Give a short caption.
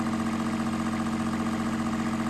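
An engine running steadily at a constant speed, with an even hum and no change in pitch.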